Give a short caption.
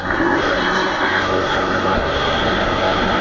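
Onboard sound of a pit bike's single-cylinder four-stroke engine under race throttle.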